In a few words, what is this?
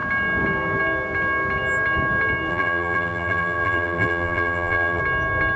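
crossing bell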